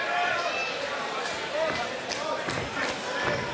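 Boxing-arena crowd noise with voices shouting, and a few sharp thuds of punches landing in the second half as the two boxers trade at close range.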